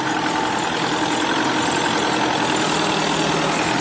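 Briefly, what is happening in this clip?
Belarus 510 tractor's four-cylinder diesel engine running steadily under load while pulling a spring-tine cultivator through the soil.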